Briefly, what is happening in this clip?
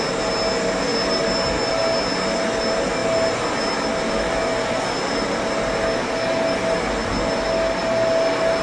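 Upright vacuum cleaner running steadily as it is pushed over a rug: an even motor rush with a steady whine on top.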